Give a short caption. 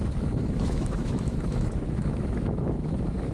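Wind buffeting the camera microphone on a fast mountain-bike descent, a loud steady roar, mixed with the bike's tyres rolling over loose gravel.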